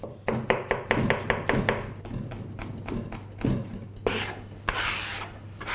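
Chef's knife chopping onion and green chili on a plastic cutting board: a quick run of sharp strokes, then scattered lighter taps. Near the end come three rasping scrapes as the chopped pieces are swept across the board into a steel bowl.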